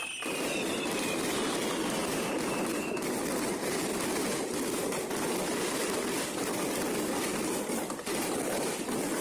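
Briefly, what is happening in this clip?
Fireworks display: a few bangs and falling whistles from rockets.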